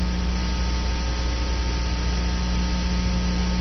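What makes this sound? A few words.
mains hum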